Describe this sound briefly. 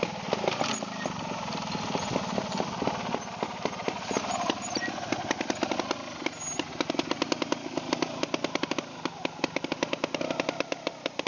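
Trials motorcycle engine pulling at low revs as the bike climbs a steep, loose slope.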